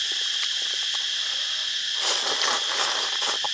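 A person slurps noodles once, a noisy suck lasting about a second, about two and a half seconds in. Under it runs a steady, high-pitched insect buzz, with a few light clicks.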